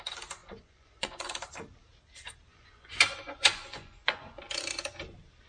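Hand ratchet clicking in short, irregular bursts as it turns long bolts down on a heavy-duty truck clutch cover. The bolts are there to compress the pressure plate of an Eaton self-adjusting clutch without a press.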